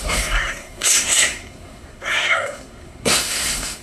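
A domestic cat meowing twice: a short meow about half a second in and a longer, clearer one a little past two seconds, with short hissing noises in between and near the end.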